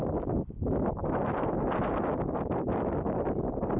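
Wind blowing across the camera's microphone: a loud, uneven rush of noise that surges and eases, with a brief lull a little under a second in.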